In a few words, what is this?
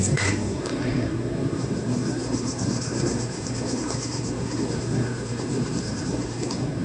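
dry-erase marker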